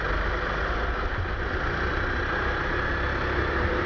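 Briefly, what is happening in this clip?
Sodi racing kart's engine running hard at racing speed, heard from a camera mounted on the kart, its note rising and falling through the corners.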